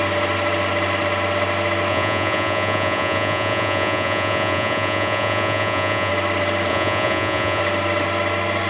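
Tractor-powered PTO manure pump running steadily at constant speed while pumping liquid manure out of the pit, the engine and pump drive holding one even note throughout.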